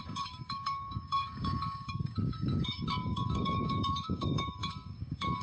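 A bell clanking irregularly, several strikes a second, over low crunching as a water buffalo tears and chews grass.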